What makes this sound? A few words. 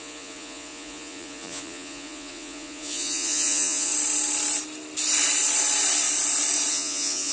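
wood lathe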